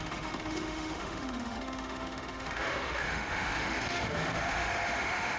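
Tractor diesel engine sound running with a knocking idle. It grows louder and brighter about two and a half seconds in, while the trailer tips its load of bricks.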